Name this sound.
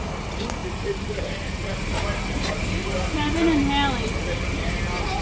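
ambience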